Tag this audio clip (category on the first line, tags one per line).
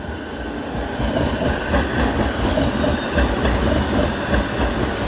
Sound effects > Vehicles
rain
tampere
tram